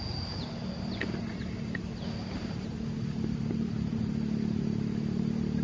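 A vehicle engine running, a steady low hum that grows a little louder toward the end. A high, steady insect tone stops about half a second in.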